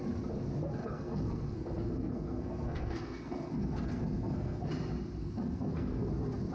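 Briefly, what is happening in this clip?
Zerma ZCS 600 shredder-granulator combination running loaded with solid plastic purge lumps: a steady machine hum with irregular knocking and crunching as the shredder rotor bites into the purges.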